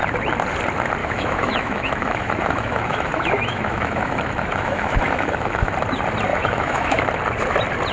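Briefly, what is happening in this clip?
Muddy runoff water rushing and splashing steadily into a fine mesh fishing net set across a shallow channel. Many short, faint, high chirps come and go above the water.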